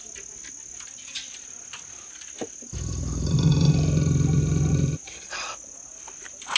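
A loud, low, growl-like rumble lasting about two seconds, midway through, which the trekkers first take for a leopard but which turns out to be a person asleep, snoring. A steady high buzz of crickets or other insects runs beneath it.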